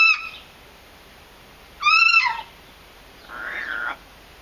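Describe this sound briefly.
Blue-fronted amazon parrot calling in short bouts of whistled notes that sweep up and down.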